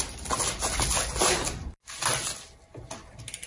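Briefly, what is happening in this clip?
Plastic wrap and packing protectors being handled and pulled off a bicycle frame.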